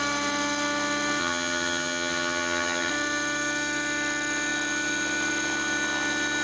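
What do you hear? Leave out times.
Nitro-engined radio-controlled helicopter running at flying speed: the steady, loud whine of its small glow engine and rotors.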